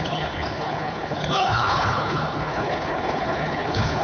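Table tennis ball being hit by rackets and bouncing on the table, sharp clicks that ring in a large hall. About one and a half seconds in, a player gives a loud shout lasting about half a second, over a steady low hum in the hall.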